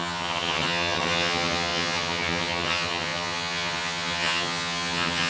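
Steady outdoor hiss with the low, even hum of heavy recovery vehicles' engines, a wheel loader and a tow truck, running at the crash scene.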